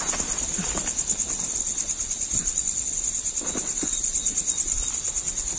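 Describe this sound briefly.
Crickets chirring in a steady, high, unbroken drone. Scattered faint knocks and rustles sound over it.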